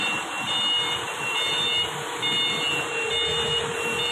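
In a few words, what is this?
forklift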